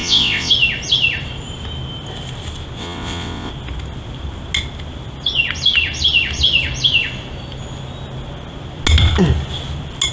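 A songbird calls twice, each time a quick run of about five descending chirps, over a faint steady hum. About eight and a half seconds in there is one sharp, ringing metal clank from a steel socket wrench on the excavator's final drive cover, with a couple of lighter taps around it.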